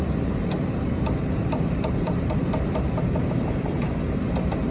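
Rotary switch knob on a Tektronix 2205 oscilloscope being turned detent by detent: a dozen or so small, irregularly spaced clicks over a steady low hum.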